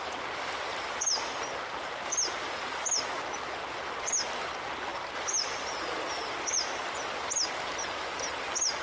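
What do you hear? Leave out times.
River rapids rushing steadily.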